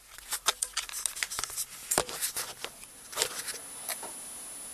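Close handling noise: a quick run of sharp clicks and rustles, the loudest a little under a second in, thinning out to a few faint taps.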